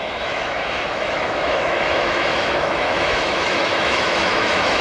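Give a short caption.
Jet engines of an Air Canada Rouge Airbus A320-family airliner running at taxi power as it rolls past, growing louder as it comes near.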